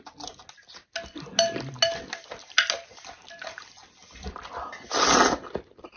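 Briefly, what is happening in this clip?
A man chewing and slurping zhajiangmian noodles close to the microphone: many small wet mouth clicks and smacks.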